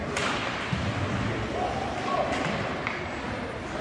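Ice hockey play heard in an echoing indoor rink: a sharp crack of stick on puck or puck on the boards about a third of a second in, then two lighter clacks later, over the murmur and a brief call of spectators' voices.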